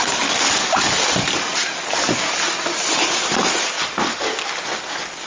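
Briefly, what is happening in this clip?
Irregular knocks, clicks and crunchy scrapes of a house door being handled and pushed against a packed snowdrift, with a hand scraping at the snow piled against the storm door.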